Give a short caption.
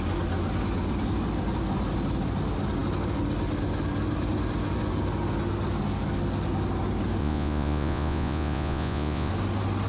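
A 465 cubic inch V8 dirt late model race engine running steadily and loudly, just after being started.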